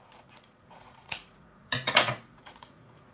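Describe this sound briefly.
Scissors snipping through the edge of a laminated plastic pouch in short, separate cuts.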